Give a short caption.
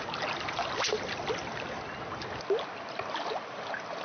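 Small waves lapping and gurgling against a rocky lakeshore, with little plops and ticks throughout.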